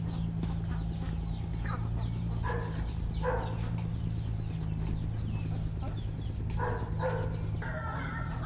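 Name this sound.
chicken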